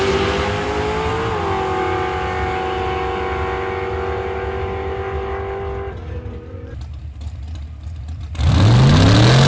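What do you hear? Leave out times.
Drag racing cars accelerating hard down the strip, their engines revving up through gear changes and fading as they pull away.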